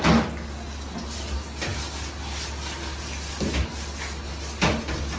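Plastic baby feeding bottle knocking over onto a tiled floor: two sharp knocks about half a second apart at the start, followed by a few fainter clicks.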